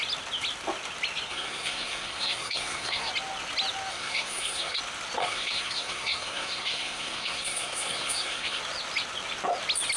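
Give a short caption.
Chicks peeping: a constant stream of short, high-pitched peeps, with a hen clucking low now and then.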